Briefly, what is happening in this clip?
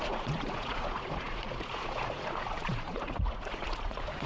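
A crowd of brown pelicans splashing and flapping in the water against a boat's hull as they scramble over bait, with a few sharp knocks.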